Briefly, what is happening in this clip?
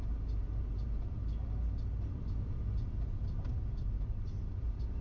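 A car driving at a steady pace, its engine and tyres making a steady low rumble.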